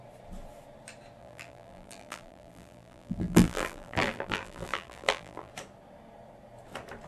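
Hard plastic card holders being handled: a cluster of sharp clicks and clacks about three and a half seconds in, a few more near the end, and light ticks between, over a faint steady room hum.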